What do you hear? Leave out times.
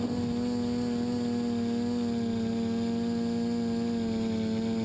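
Multirotor quadcopter's electric motors and propellers whining steadily in flight, heard close up from a camera mounted on the frame.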